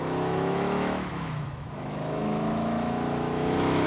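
1966 Ford Galaxie's V8 engine accelerating hard, rising in pitch, with a drop about one and a half seconds in as the transmission shifts up, then rising again.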